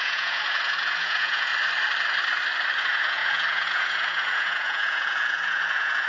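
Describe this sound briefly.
Sound-fitted N gauge Class 37 model under power. Its Zimo sound decoder plays the locomotive's diesel engine and turbocharger through a tiny microcube speaker, heard as a steady, thin, rasping engine noise.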